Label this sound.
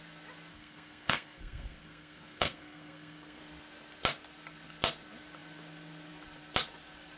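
nail gun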